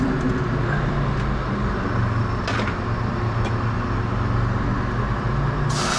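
Steady low hum with a few light clicks; about five and a half seconds in, a loud rushing hiss comes in suddenly.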